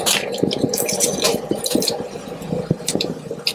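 Scattered small clicks and light taps of a screwdriver and fingers handling the clock's power-supply board, over a steady low hum.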